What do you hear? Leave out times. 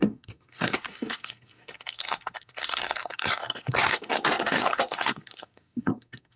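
Trading card pack wrappers being torn open and crinkled by hand, in repeated bursts of rustling separated by short pauses.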